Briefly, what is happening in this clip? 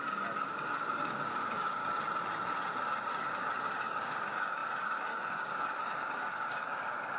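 Sound-fitted OO gauge model Class 47 diesel locomotive running, its recorded diesel engine sound played through the model's small speaker.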